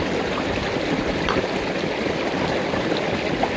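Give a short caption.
Steady rush of running water, with a few faint sharp clicks scattered through it.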